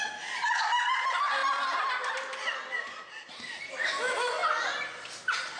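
A group of people giggling and laughing, with some talk mixed in, louder again about five and a half seconds in.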